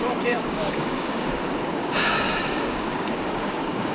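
A shallow stream running steadily over a stony bed, with a brief hissing rustle about two seconds in.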